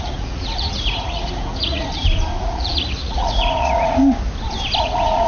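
Birds calling outdoors: sharp notes sweep downward, repeated about once a second, over a lower buzzy call that repeats. There is a brief low thud about a third of the way in, and a short low sound about three-quarters in.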